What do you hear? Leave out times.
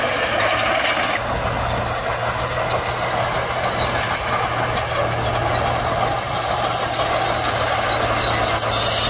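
Heavy diesel earthmoving machinery running steadily.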